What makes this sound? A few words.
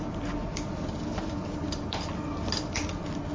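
surgical instruments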